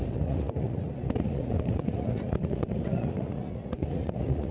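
Aerial fireworks shells bursting: a rapid, irregular series of sharp bangs and pops over a continuous low rumble.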